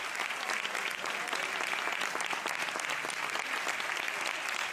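Theatre audience applauding: dense, steady clapping of many hands.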